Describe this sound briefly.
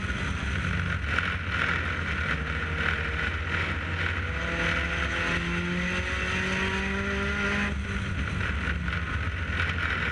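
Onboard sound of a U-Car class race car at racing speed.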